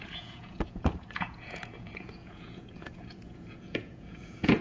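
A fork clicking and scraping against a plate several times while a piece of chicken is cut and picked up, with a louder knock near the end.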